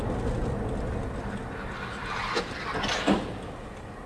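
Engine and road noise inside a moving car, heard through a dashcam, with a few short knocks about two and a half seconds in.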